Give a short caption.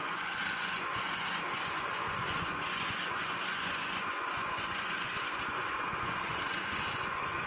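Scroll saw running steadily, its thin fretwork blade moving up and down through a wooden plate as the calligraphy is cut out, with a continuous even noise.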